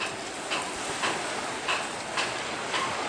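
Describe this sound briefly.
A knife cutting and trimming raw conch meat on a wooden table.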